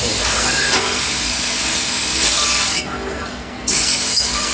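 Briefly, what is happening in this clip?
Fiber laser cutting thin steel sheet.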